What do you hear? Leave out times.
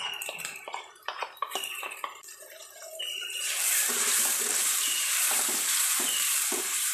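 A spoon scraping and tapping a plastic bowl as curry paste mixed with chilli is emptied into a steel wok.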